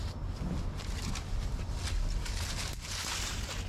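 Dry dead stems and fallen leaves crackling and rustling as they are pushed through, with scattered sharp snaps and clicks and a burst of rustling about three seconds in, over a low steady rumble.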